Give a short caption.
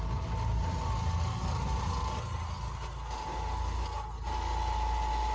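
Oreck Orbiter orbital floor machine running, its motor humming steadily with a low rumble as the spinning pad scrubs the carpet.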